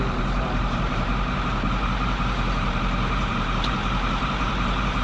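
An engine running steadily at an even speed, with no rise or fall in pitch.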